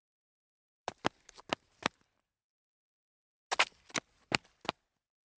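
Sneakers stumbling on concrete: two short bursts of quick, uneven scuffing steps, one starting about half a second in and one about three and a half seconds in, each with several sharp hits, separated by dead silence.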